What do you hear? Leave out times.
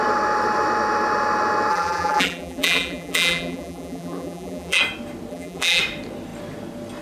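A metal-cutting bandsaw running.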